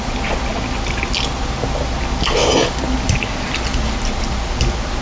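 A person chewing a mouthful of thick, saucy ramen noodles, with wet mouth sounds. Near the end a metal fork clinks twice against a glass bowl while stirring the noodles.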